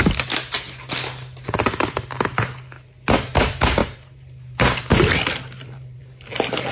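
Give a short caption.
Hands opening toy packaging: sharp taps and knocks of plastic, with several stretches of tearing and crinkling wrapping.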